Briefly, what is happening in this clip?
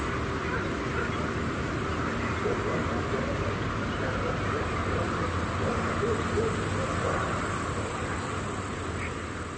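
A steady, high-pitched chorus of night-singing insects such as crickets.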